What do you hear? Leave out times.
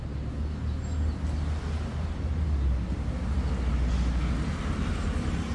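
Street traffic: cars driving along a paved city street, with a low rumble throughout.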